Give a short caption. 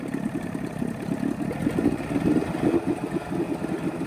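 A 1984 Johnson 25 HP two-stroke outboard runs steadily in a water test barrel.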